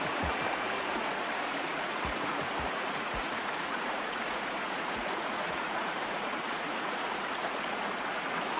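Rushing whitewater of the Niagara River rapids: a steady wash of churning water that starts fading out near the end.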